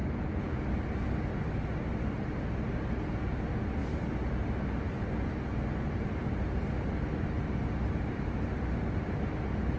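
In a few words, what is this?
diesel train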